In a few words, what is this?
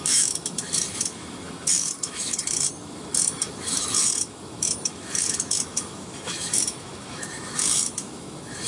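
fishing gear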